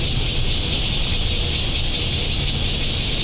竹21鄉道, Guanxi Township - Cicadas and Birds
Cicadas and Birds sound, Traffic sound, Binaural recordings, Sony PCM D100+ Soundman OKM II
Guanxi Township, 竹21鄉道40-2號